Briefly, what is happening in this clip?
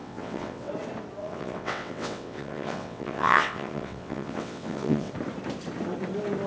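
Indistinct voices of a lacrosse team walking in gear down a corridor, with scattered footsteps and light clicks of equipment.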